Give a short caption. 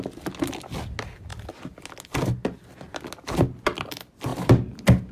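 Hands stretching and tearing a thick, fluffy orange slime, giving a run of crackles and tearing sounds. After a brief break, hands pressing and kneading a large mass of blue slime in a bowl, with loud, rapid pops and squelches.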